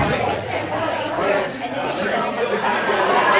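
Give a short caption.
Audience chatter: many people talking at once in a large room, with a few low thumps.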